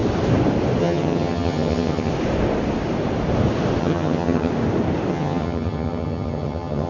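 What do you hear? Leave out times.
Ocean surf.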